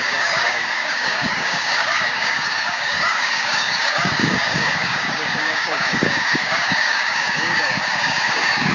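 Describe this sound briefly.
A huge flock of snow geese calling overhead: a dense, continuous din of countless overlapping honks, steady throughout.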